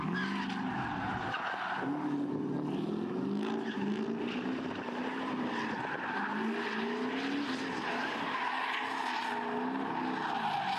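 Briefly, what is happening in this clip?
Drift car engine revving up and falling back over and over as it slides around the track, with tyres squealing and skidding.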